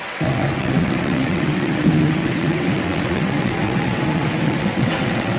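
Centrifugal dehydrator (hydro extractor) starting up about half a second in, then spinning its stainless steel basket with a loud steady rumble and a faint whine that slowly rises in pitch as it spins water out of the wet load.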